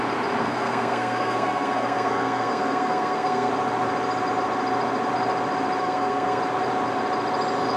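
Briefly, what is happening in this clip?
Metal lathe running and turning a bar in its chuck: a steady machine hum with a few fixed whining tones.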